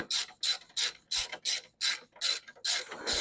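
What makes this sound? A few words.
ratchet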